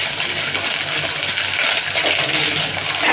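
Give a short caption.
Chopped onions frying in oil in a steel pressure-cooker pot, sizzling steadily, with a few short crinkles and clicks from a plastic spice packet being shaken out by hand.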